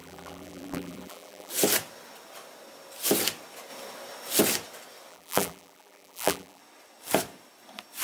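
A kitchen knife slicing through a raw cauliflower head on a cutting board: seven crisp crunching cuts about a second apart, coming slightly faster toward the end.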